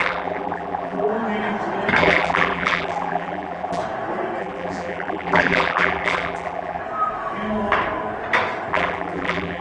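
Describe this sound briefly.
Pool balls clacking against one another as they are gathered and racked on a coin-op bar pool table, with many sharp knocks scattered irregularly, over background chatter.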